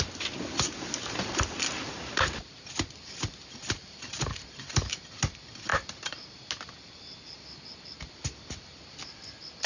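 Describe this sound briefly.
Large knife splitting and shaving a bamboo tube: irregular sharp cracks and snaps as the blade works along the grain.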